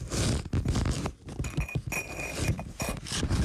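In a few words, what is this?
handling noise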